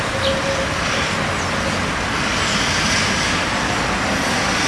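Tatra KT4D articulated tram approaching along the track, a steady rolling rumble that grows a little louder near the end.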